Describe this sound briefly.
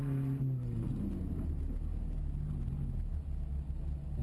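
Jeep engine running under load over rough ground, its pitch rising and falling as the throttle is opened and eased off, over a steady low rumble. A few sharp knocks come through now and then.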